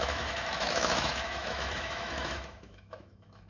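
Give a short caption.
Electric hand mixer beating cheesecake batter in a ceramic bowl.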